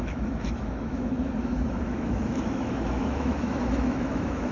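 Steady low rumble of vehicle engines and street traffic, with a few faint clicks in the first second and one more midway.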